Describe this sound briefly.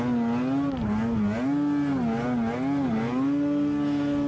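2024 Polaris 9R snowmobile's two-stroke engine working hard on a steep climb in deep snow. The note holds steady for stretches and keeps dipping briefly and coming back as the throttle is chopped and reapplied.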